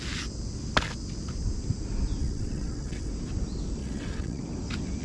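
A steady, high chorus of insects, with a low rumble underneath and a single sharp click about a second in.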